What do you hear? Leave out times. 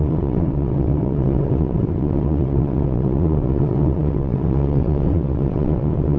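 A small outdoor fountain running, with a steady hiss of water.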